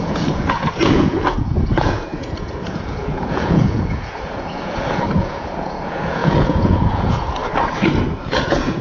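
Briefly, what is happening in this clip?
Stunt scooter wheels rolling over rough concrete, a steady grinding roll broken by many sharp knocks as the deck and wheels hit the ground and ledges.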